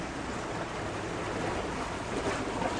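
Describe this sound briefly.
Steady rushing noise of wind and water, with a few short low swells.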